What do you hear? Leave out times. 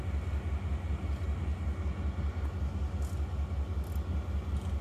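A passenger express train running past on the adjacent track: coaches rolling by with a steady rumble and wheels clicking sharply over the rail joints. Under it, a diesel engine idles with a steady low throb.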